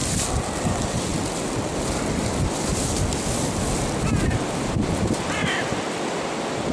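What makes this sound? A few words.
wind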